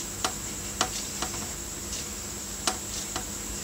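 Light, sharp clicks at an irregular pace, often in pairs, from a fingertip flicking and tapping the glass of a smartphone touchscreen to scroll, over a faint steady hum.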